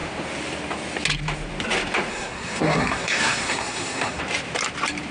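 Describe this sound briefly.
Irregular scrapes, knocks and clothing rustle as a person shifts while lying on ridged metal roofing.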